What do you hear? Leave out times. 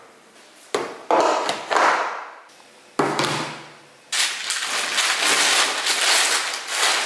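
Plastic food packets, bags of dried noodles and snacks, crinkling and crackling in repeated irregular bursts with short pauses as they are lifted out of a kitchen drawer and set down on a countertop.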